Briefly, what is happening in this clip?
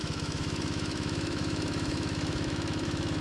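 Suzuki-engined Toro walk-behind lawn mower running steadily.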